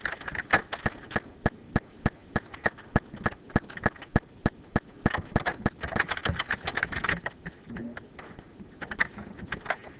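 Computer keyboard being typed on: a run of sharp, irregular key clicks, several a second, pausing briefly now and then and thinning out near the end.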